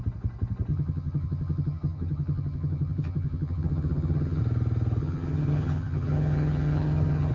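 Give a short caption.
Four-wheeler (ATV) engine running close to the microphone, first at a low, even putter.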